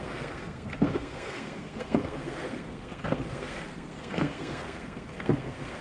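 Dragon boat under way: water rushing along the hull with wind on the microphone, and a sharp surge about once half a second in time with the crew's paddle strokes.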